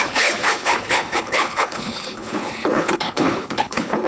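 Cordless drill driving a wood screw through painter's tape into a wooden board, running in short repeated bursts as the screw grinds into the wood. It is followed by a few sharp clicks near the end.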